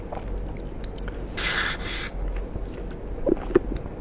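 Close-miked eating mouth sounds: small scattered mouth clicks, a short breathy hiss about halfway through, and near the end a few short squeaky sounds as a drink starts to be sipped through a plastic straw.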